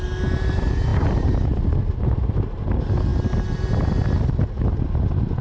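Wind rushing over the microphone while riding an electric-converted KTM Duke 790, with the whine of its QS138 electric motor and drivetrain rising slightly in pitch during the first second or so and returning faintly about three to four seconds in.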